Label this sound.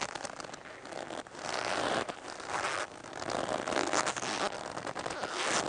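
leather jacket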